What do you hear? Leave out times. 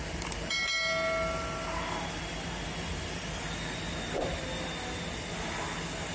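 Metal-on-metal work on an air compressor's finned cylinder barrel as it is slid down over a piston with new rings.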